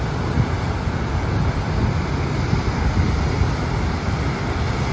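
Wind buffeting the microphone while cycling off-road: a steady rushing noise with an uneven low rumble.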